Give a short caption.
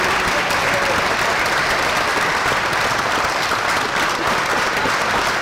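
Audience applauding, loud and steady, as an award winner is called up.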